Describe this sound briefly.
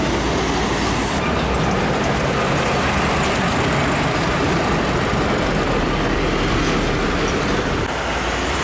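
Heavy road traffic passing close by: loaded trucks and motorcycles with their engines running and tyres on the road.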